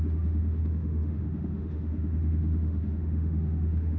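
A large engine running steadily, a low, even droning hum.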